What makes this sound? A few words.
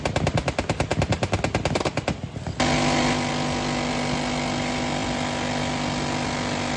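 machine gun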